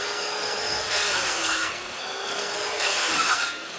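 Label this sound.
circular saw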